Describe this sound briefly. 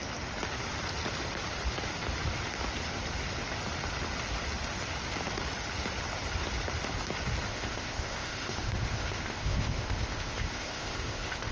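Steady rain falling on a pond and wet grass, an even hiss dotted with the fine ticks of single drops.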